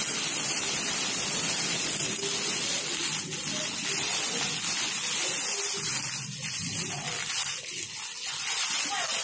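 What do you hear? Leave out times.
Steady rustling and rubbing hiss of plastic-gloved hands working hair onto perm rods, with frequent small scratchy touches.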